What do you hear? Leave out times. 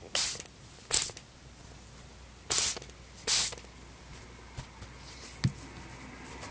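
Small plastic pump spray bottle filled with water, sprayed in a string of short hisses, often two in quick succession, onto kitchen paper.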